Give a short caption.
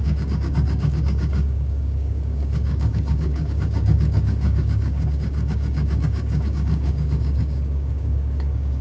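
Half a nutmeg being grated on a ceramic grater plate.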